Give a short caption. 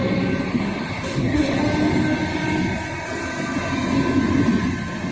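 Comeng electric suburban train accelerating away past the camera.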